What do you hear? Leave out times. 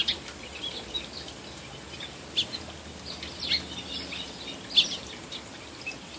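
Small songbirds chirping, many short high calls scattered throughout.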